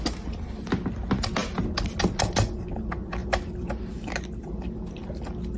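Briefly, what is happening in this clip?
Cat crunching dry kibble from a plastic bowl.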